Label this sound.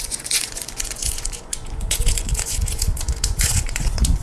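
card pack wrapper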